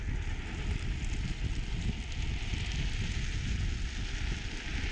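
Wind buffeting a moving microphone, mixed with the steady hiss of drift trikes' hard plastic-sleeved rear wheels sliding over asphalt.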